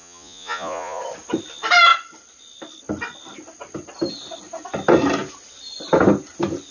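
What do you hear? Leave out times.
Chickens clucking.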